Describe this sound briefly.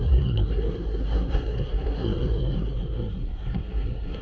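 Adventure motorcycle riding on a hard-packed gravel road: engine running, tyres on gravel, wind on the microphone.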